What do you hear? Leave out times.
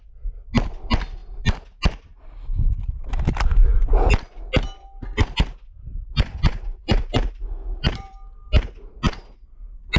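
Rapid semi-automatic pistol fire, mostly in quick pairs (double taps) on each target.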